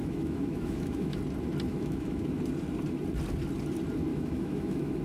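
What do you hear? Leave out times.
Cabin noise inside a Boeing 737-700 airliner taxiing: its CFM56-7B turbofans at taxi power give a steady low rumble with a faint whine.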